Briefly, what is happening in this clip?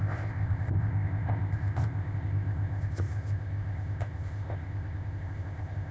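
A steady low hum at an even level, with a few faint clicks of small items being handled.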